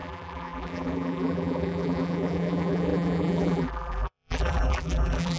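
Yorkshire terrier growling, a low rumble that builds steadily louder over about three seconds and then cuts off. After a short break comes a rougher, noisier sound.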